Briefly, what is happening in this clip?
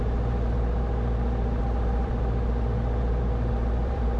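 Grumman AA-5's four-cylinder Lycoming engine and propeller droning steadily, heard in the cabin on final approach.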